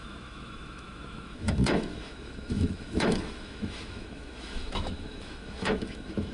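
A kitchen knife knocking against a stainless-steel surface as it cuts broccoli, with a few smaller taps between. The loudest knocks come about one and a half seconds in, again a little over a second later, and near the end.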